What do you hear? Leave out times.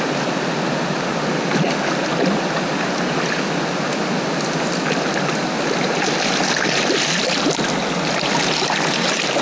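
Water splashing in short, sharp bursts over a steady rush of river noise: a hooked rainbow trout thrashing at the surface as it is drawn to the landing net.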